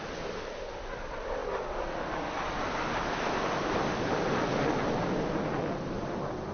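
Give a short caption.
Steady rushing of sea surf and wind.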